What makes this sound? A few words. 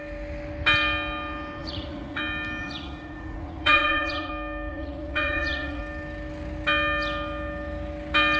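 church bell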